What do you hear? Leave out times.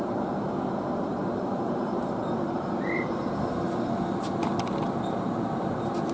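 Queensland Rail New Generation Rollingstock electric train at a platform.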